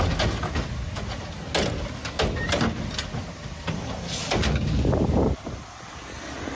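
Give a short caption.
Front-loader garbage truck with a cart-grabbing arm on its forks: the diesel engine is running, with repeated sharp metal clanks and bangs as the arm works.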